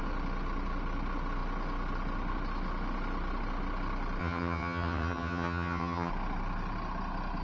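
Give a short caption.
Flatbed tow truck's engine idling steadily.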